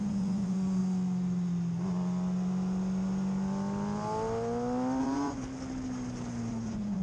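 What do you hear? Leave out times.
Motorcycle engine heard from an onboard camera, its pitch falling as it slows into corners and rising as it accelerates out, several times over.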